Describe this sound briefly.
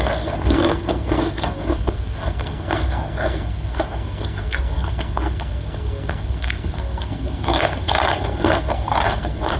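Chewing with loud, sharp crunches of crispy fried spicy macaroni being bitten.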